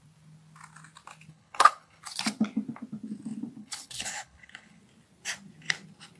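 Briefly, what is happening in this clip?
Scissors cutting through metallized card in a run of short, irregular snips.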